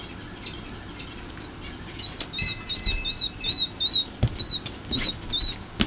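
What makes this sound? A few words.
canary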